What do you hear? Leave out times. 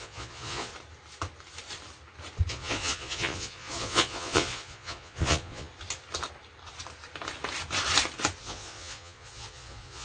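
Paper banknotes and a plastic cash envelope rustling and crinkling as bills are handled and slid into a binder, with a few soft knocks among the rustles.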